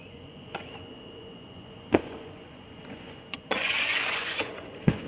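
Snowboard striking a metal handrail with a sharp knock, then sliding along it with a scraping hiss for about a second, and landing with a heavy thud near the end.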